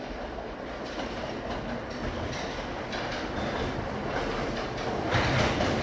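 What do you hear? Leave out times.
A New York City subway R train of R46 cars pulls into an underground station, growing steadily louder as it approaches and passes.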